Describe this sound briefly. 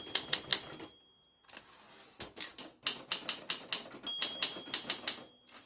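1950s Olympia manual typewriter being typed on.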